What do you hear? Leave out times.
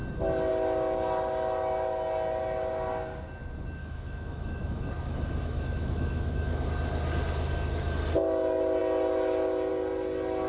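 BNSF freight locomotive's multi-note air horn sounding the grade-crossing signal, long, long, short, long, the last blast the loudest, over the rumble of the diesel engines. After the horn, the locomotives and freight cars roll past with a steady rumble and clatter.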